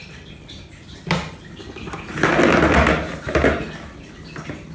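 Kittens batting a ball around a plastic circular track cat toy: a sharp click about a second in, then a rattling roll of the ball through the plastic track in the middle, and a few lighter clicks near the end.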